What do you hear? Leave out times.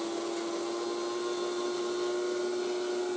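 Kitchen mixer grinder (mixie) running at a steady speed, grinding chutney: a loud, even motor hum at one pitch.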